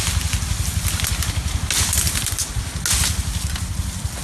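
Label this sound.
breaking twigs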